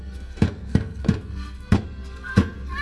St. Osyth Bosing Day Morris Dancers